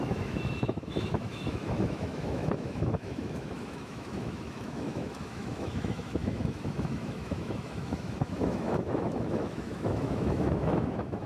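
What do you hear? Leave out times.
Wind rushing and buffeting over the microphone of a moving motorcycle, mixed with its engine and road noise as it cruises steadily.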